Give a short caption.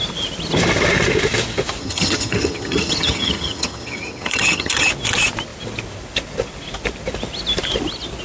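Lions feeding on a young cape buffalo carcass.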